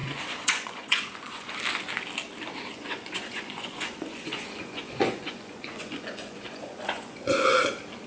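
Close-up chewing of a big mouthful of fried oyster po' boy sandwich: faint crunching and wet mouth clicks throughout. Near the end comes a short throaty sound, then a sip of root beer from a glass.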